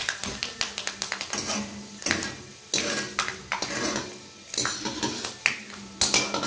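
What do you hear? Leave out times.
A steel slotted skimmer stirs and scrapes in a metal kadhai, clinking against the pan again and again, while fenugreek seeds sizzle in the hot oil. The seeds are being fried until they brown, as a tempering.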